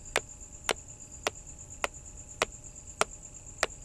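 Evenly spaced sharp ticks, a little under two a second, over the steady high trill of night insects such as crickets.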